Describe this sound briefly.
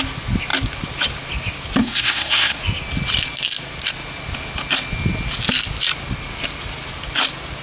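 Coconut husk being torn off by hand on a fixed metal dehusking spike: an irregular run of dry cracking and ripping from the fibre, with a few dull knocks as the nut is driven onto the point.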